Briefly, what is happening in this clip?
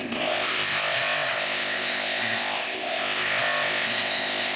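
Husqvarna chainsaw ripping lengthwise along a pine log.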